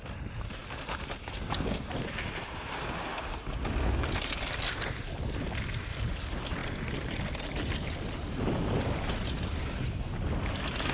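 Wind buffeting a helmet-mounted GoPro's microphone as a mountain bike descends a rough trail at speed, with tyres crunching over dirt and stones and many small knocks and clicks from the bike. A heavier thump comes about three and a half seconds in.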